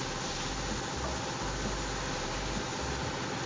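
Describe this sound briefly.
Aluminium cut-off circular saw running steadily.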